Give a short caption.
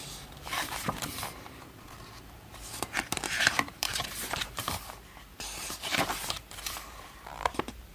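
Pages of a photobook being turned and handled by hand: irregular paper rustles and flaps throughout, faint overall.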